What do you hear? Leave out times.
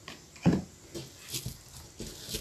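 A crumbly slime mixture that has not set is tipped out of a plastic tub and crumbled between the fingers onto a tabletop, with soft irregular pattering and light knocks.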